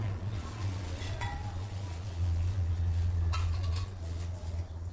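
Bowl clinking against the side of a metal wok while liquid is poured into the soup, with a sharper knock about three and a half seconds in, over a steady low hum.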